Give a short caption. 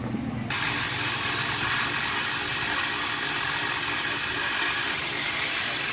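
Street traffic with motorcycles passing and voices in the background.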